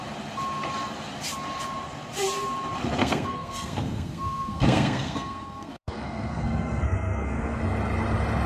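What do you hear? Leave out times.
A snowplow dump truck's reversing beeper sounds steadily.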